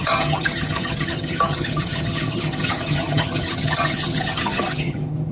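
A wire whisk stirring a milk mixture in a stainless steel pot: a steady swishing of the liquid with light clicks of the wires against the metal, a few of them sharper, stopping about four and a half seconds in.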